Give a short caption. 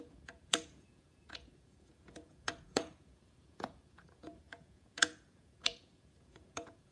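Homemade LEGO-brick fidget toy squished with the fingers.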